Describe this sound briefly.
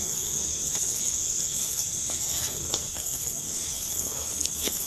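Steady, high-pitched chirping of night insects.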